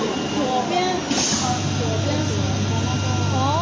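Automatic flatbed cutting table's conveyor feed running, a steady low machine hum that starts about one and a half seconds in, just after a short hiss, as the printed sheet is drawn forward.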